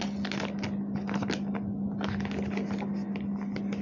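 A new drone controller's plastic wrap and label being peeled and handled: a run of small crackles and clicks, with a steady low hum underneath.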